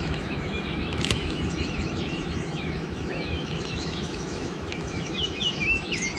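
Songbirds chirping and singing over a steady low outdoor rumble, with a louder, busier burst of bird calls near the end.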